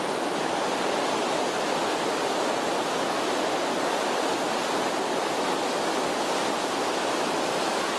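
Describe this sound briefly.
Large waterfall with heavy whitewater plunging over its brink: a steady, even rush of water with little deep rumble.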